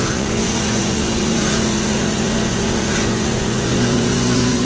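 Scooter engine running steadily while riding at low speed. Its pitch rises slightly and eases back about three and a half seconds in.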